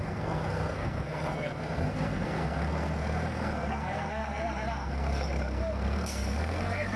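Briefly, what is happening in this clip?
Off-road buggy's engine working hard and revving up and down as it climbs a steep muddy slope, with voices shouting over it.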